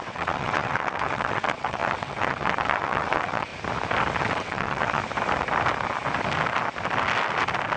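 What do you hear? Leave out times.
Wind rushing over the microphone out of the window of a moving passenger train, with the train's running noise underneath; the rushing is steady and full of rapid buffeting crackles.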